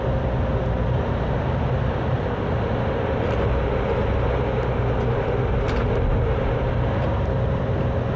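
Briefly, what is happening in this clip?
Cat 304D mini excavator running steadily while it works, with a steady whine over the engine.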